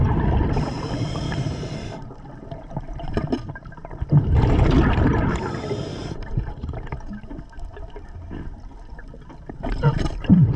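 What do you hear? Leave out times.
A scuba diver breathing underwater through an Atomic regulator.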